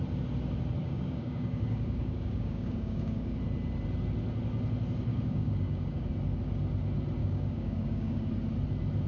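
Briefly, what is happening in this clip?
Scania Omnicity N270UD double-decker bus's diesel engine, heard from inside the passenger saloon as the bus drives along, its pitch rising and falling repeatedly through the gears.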